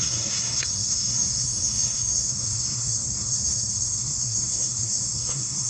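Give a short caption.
A steady, high-pitched drone of insects.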